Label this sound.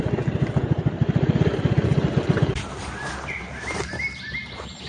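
motorcycle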